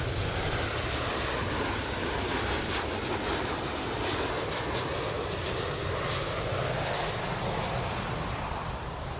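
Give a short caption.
Jet engines of a twin-engine airliner on final approach, heard from the ground as a steady, loud rushing drone.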